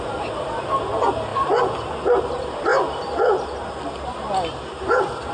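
A dog barking: four sharp barks about half a second apart, starting about one and a half seconds in, then two more near the end.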